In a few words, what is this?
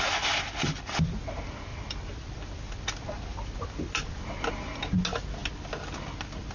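pliers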